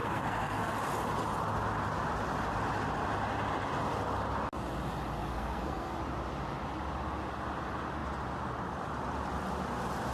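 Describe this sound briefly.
Road traffic.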